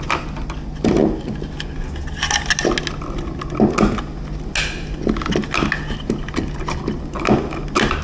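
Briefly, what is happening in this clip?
Plastic wall switches and their wires being handled.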